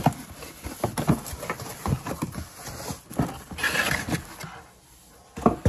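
Cardboard shipping box being opened by hand: flaps pulled apart and a molded paper-pulp insert lifted out, with rustling and scraping and many small knocks and taps against the cardboard. A stronger rustle comes about halfway through, and two louder knocks near the end.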